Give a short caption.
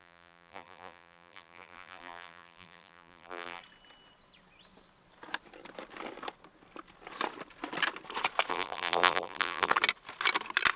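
Shallow water splashing and sloshing as someone wades in rubber boots among the rocks at the water's edge, in scattered irregular splashes.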